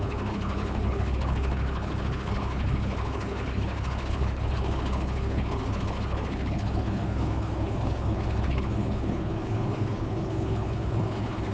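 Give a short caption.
Stump grinder running under load, its engine driving the toothed cutting wheel into a tree stump: a steady mechanical drone with a fine, rapid rhythm that shifts in texture a few times.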